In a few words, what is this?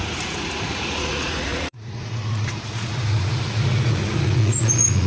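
engine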